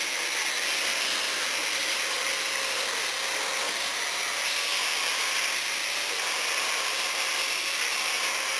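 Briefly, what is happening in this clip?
Canister vacuum cleaner running steadily while its hose nozzle is drawn over a cat's fur; the motor's hum wavers a little in pitch now and then.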